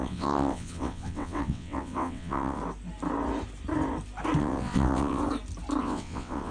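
Meerkat growling in short, rough, repeated bursts while guarding a food scrap. A single sharp knock comes a little past halfway.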